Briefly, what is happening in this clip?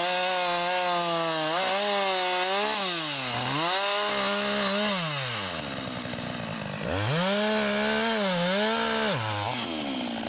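Husqvarna 560 XP two-stroke chainsaw engine revving up and down over and over, its pitch rising and falling.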